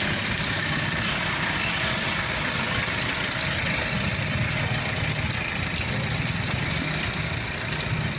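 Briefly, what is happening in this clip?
Outdoor street-food stall background noise.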